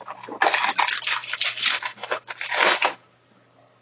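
A foil trading-card packet being torn open and crinkled by hand. The crackling runs for about two and a half seconds, is loudest just before it stops, and then it goes quiet.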